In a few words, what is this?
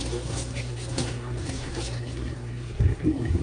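water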